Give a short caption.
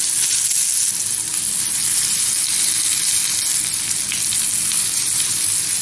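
Spice-coated brinjal (eggplant) pieces sizzling as they shallow-fry in hot mustard oil, with pieces laid into the pan one after another.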